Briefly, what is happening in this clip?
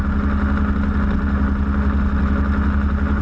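Powered parachute's engine and propeller running steadily in level flight, heard close up from the cart.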